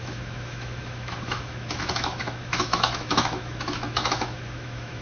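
Computer keyboard typing: a quick run of keystrokes for about three seconds, starting a little over a second in, then one more click near the end.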